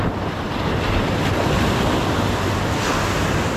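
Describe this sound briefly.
Atlantic Ocean surf.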